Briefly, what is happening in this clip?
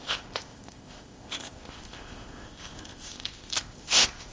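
Gloves being pulled on and adjusted: faint rustling with a few short sharp rasps.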